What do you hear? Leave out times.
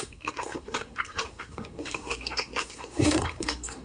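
Close-miked chewing and wet mouth sounds of a person eating spicy sauce-coated enoki mushrooms and stir-fried baby octopus: many short crunchy clicks.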